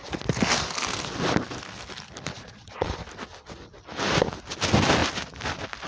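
Irregular rustling and crunching of dry leaf litter and twigs, mixed with handling noise from the phone being moved about close to the ground.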